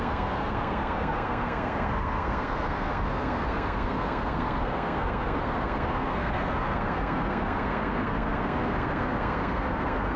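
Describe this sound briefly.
Steady road noise from a car driving in city traffic: continuous tyre noise with a low rumble, no sudden events.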